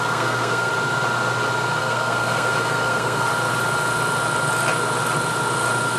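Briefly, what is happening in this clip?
Milling machine spindle running steadily with a high whine while a letter F drill cuts a 5/16-18 tap hole in steel.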